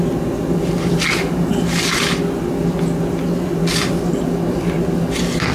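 A charging cable's plug fumbled against a phone on a stone countertop while being plugged in: a few soft scuffs, then a sharp click near the end.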